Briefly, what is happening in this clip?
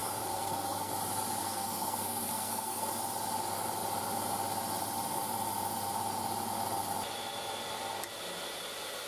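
Mill-drill spinning a homemade sanding drum, with a Vax vacuum running for dust extraction, while a piece of wood is sanded against the drum. Steady machine noise with a held tone and a high hiss.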